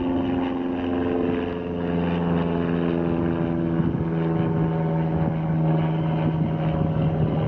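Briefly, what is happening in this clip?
Cessna 172's single piston engine and propeller at climb power just after takeoff, growing louder as the plane comes overhead. The engine's pitch drops as it passes and climbs away.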